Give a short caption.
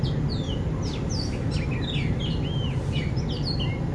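Many small birds chirping in quick, scattered calls over a steady low background hum.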